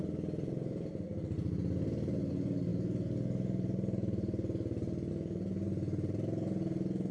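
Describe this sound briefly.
Small motorcycle with a straight-pipe exhaust, a ram-air intake and a carburettor re-jetted to a 180 main jet and 52 pilot jet, running at low throttle.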